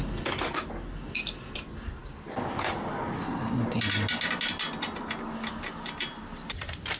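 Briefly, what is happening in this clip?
Rubbing and scraping of exhaust pipe parts being handled, with scattered knocks.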